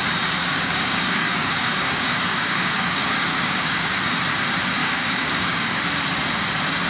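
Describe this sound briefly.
Aérospatiale Gazelle helicopter's Turbomeca Astazou IIIA turboshaft running on the ground during startup: a steady high-pitched turbine whine over a rushing noise.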